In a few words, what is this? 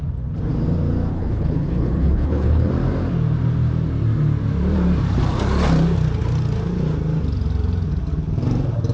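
motorbike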